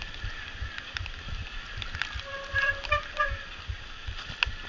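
Trek Slash 8 mountain bike descending wet dirt singletrack: tyres rolling over roots and rocks, with frequent rattles, clicks and low thumps from the chain and suspension. A short pitched squeal sounds about halfway through.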